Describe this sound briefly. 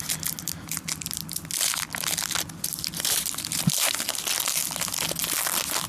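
Shiny foil trading-card pack wrapper being torn open and crinkled by hand: a string of sharp crackles, with a few longer crinkling rustles as the wrapper is pulled apart.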